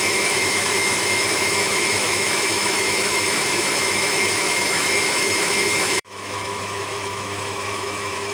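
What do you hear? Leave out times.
Electric stand mixer beating cake batter in a steel bowl.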